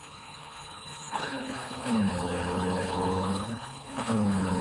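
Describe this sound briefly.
Parkside cordless oscillating multi-tool with a scraper blade, running as it scrapes paint off a painted wooden board.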